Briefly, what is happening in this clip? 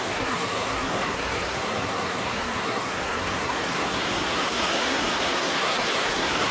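Steady rushing of river water pouring over a concrete weir and breaking into foaming standing waves at its foot.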